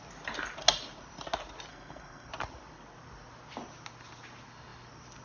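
A scatter of light clicks and taps from handling things on the kitchen counter, the sharpest about half a second in, fading to quiet room tone in the second half.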